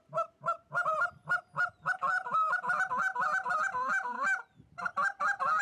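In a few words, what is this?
goose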